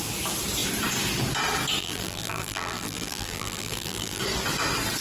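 Fingers mixing and scraping rice and curry on plates, with a few short, light clicks against the plates.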